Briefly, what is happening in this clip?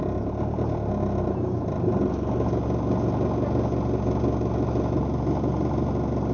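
Double-decker bus's diesel engine running as the bus drives along, heard from inside the bus.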